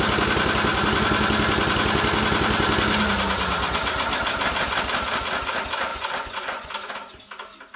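Small single-cylinder gas engine on a DR Pilot 200 leaf vacuum running steadily, then switched off about three seconds in and winding down, its firing slowing and fading out over several seconds. It is a newly assembled machine on its first run, started on one pull.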